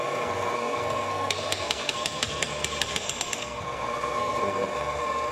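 KitchenAid stand mixer's motor running steadily as its beater whips peanut butter filling in the steel bowl. From about a second in, for about two seconds, a fast, even run of sharp metal clicks as a spoon of peanut butter is worked into the bowl against the turning beater.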